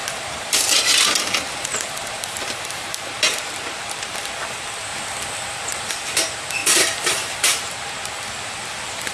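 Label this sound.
handled objects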